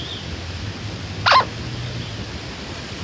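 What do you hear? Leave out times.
Parakeet at its nest calling.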